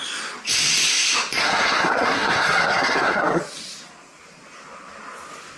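A long drag on a hookah: air rushing through the hose and the water in the glass base bubbling for about three seconds, stopping suddenly. After it there is near quiet while the smoke is held.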